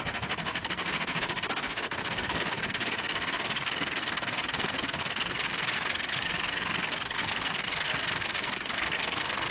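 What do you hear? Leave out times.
Backsaw cutting through a wooden block in a plastic miter box.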